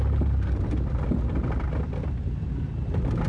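Ford Taurus heard from inside the cabin while driving: a steady low engine and road rumble, with faint scattered knocks and rattles.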